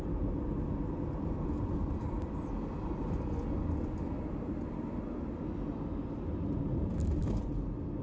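Steady road noise inside a moving car's cabin: a low rumble of tyres and engine with a constant hum.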